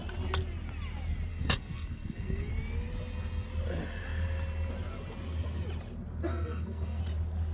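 Shimano Forcemaster 4000 electric fishing reel whining as its motor winds a hooked grouper up to the surface, the pitch gliding up and down. There is one sharp click about one and a half seconds in, over a steady low rumble.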